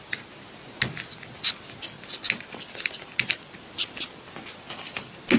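Light clicks and taps of a micro-USB charger plug and loose wires being handled at a small charging board, with one sharp click near the end.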